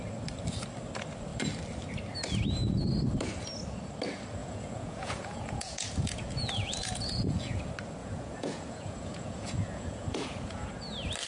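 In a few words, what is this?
hatchet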